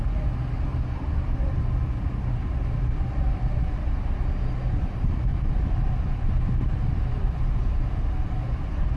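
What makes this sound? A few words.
ship engine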